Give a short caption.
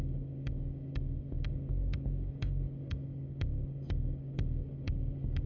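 Robinson R44 helicopter heard from inside the cabin, its piston engine and rotor running steadily on the ground.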